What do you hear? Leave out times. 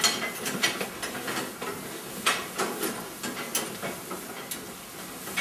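Irregular knocks and clatters over a steady hiss: goats shifting and bumping in a metal-railed race during ultrasound pregnancy scanning.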